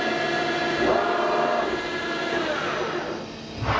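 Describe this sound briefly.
Heidenreich + Harbeck MC 40 horizontal machining center running.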